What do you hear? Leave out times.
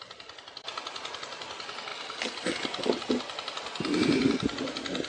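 A fast, even rattle of many sharp pops or beats that grows gradually louder, with faint voices mixed in.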